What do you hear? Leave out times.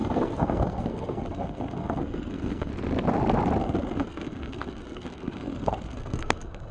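Wind buffeting a handlebar-mounted action camera's microphone on a bicycle riding a gravel track, mixed with the rumble and crunch of the tyres on loose gravel.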